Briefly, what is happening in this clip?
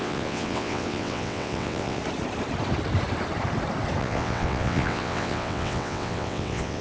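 Tidal floodwater rushing across a fishpond embankment.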